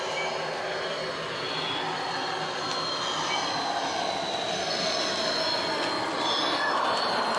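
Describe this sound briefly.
Simulated Class 22 diesel-hydraulic engine sound from a model locomotive's DCC sound decoder, played through its onboard speaker, with a light turbo whistle over the engine note.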